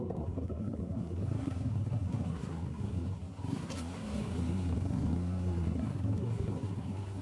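Trail motorcycle engine running while riding over sand, the revs rising and falling a few times in the middle, with a sharp clack about three and a half seconds in.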